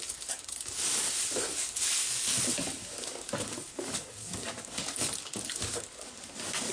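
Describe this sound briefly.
Rustling and irregular light knocks of packaging and hard plastic parts being handled and lifted out of a cardboard box.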